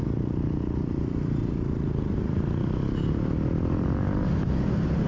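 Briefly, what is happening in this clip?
Motorbike and scooter engines running and revving close by in street traffic, their notes rising and falling, over a low wind rumble on the microphone of a moving bicycle.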